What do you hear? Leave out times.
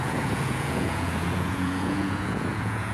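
Road traffic passing: a steady rush of tyre noise with engine hum, swelling each time a vehicle goes by.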